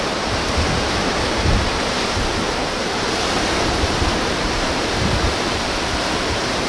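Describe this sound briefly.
Steady wash of sea surf breaking on a rocky shore, mixed with wind.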